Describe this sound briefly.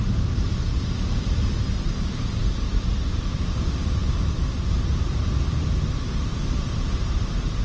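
Automatic car wash running, heard from inside the car: a steady low rumble of machinery.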